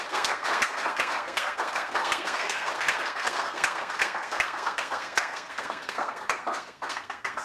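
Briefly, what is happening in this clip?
Audience applauding.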